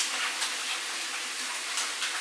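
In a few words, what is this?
water tap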